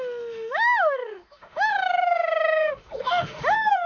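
A young child's high-pitched, wordless squeals and drawn-out calls in three bursts, the pitch rising and falling, the longest held for about a second in the middle.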